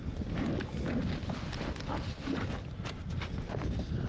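Irregular crunches and knocks from a person moving about and shifting gear in wet snow and slush around a stuck snowmobile's sled.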